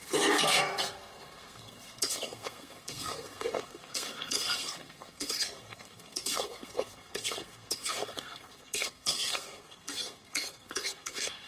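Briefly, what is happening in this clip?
A steel spatula stirs and scrapes chicken and potato curry in a metal kadai.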